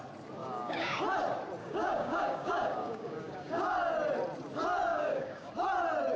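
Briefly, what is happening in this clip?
A group of dancers shouting together in rhythm.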